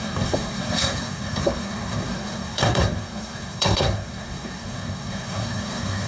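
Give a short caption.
Lentils and diced potatoes sizzling as they fry in oil in a metal pot, while a spatula stirs them, scraping and knocking against the pot.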